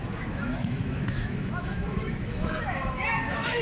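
A single sharp thud about a second in, a judoka's body hitting the tatami mat as a throw lands. The hall's background chatter carries on throughout, with raised voices in the second half.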